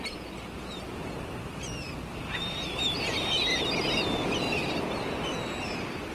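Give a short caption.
Outdoor garden ambience: a steady rushing noise like wind.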